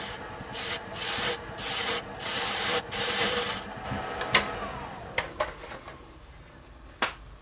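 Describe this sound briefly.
Wood lathe started up and spinning a small wooden toy-wheel hub on a pen mandrel with a steady whine, while a turning tool cuts into the wood in repeated short bouts of scraping shaving noise as the hub is tapered.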